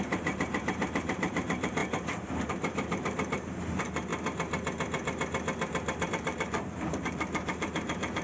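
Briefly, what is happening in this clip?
Hydraulic rock breaker on a Tata Hitachi excavator hammering into rock in a rapid, steady rhythm over the running engine.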